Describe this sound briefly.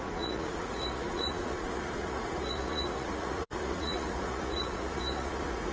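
Portable induction cooktop's touch-control buttons beeping as they are pressed: about nine short, high beeps of the same pitch, some in quick pairs, over a steady hiss.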